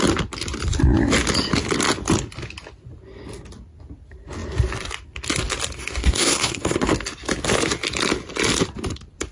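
Clear plastic bag crinkling and tearing as sealed trading-card packs are pulled out past its sticky adhesive flap, in two spells of handling with a short lull about two and a half seconds in.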